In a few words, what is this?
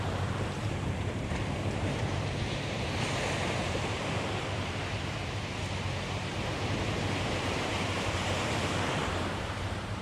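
waves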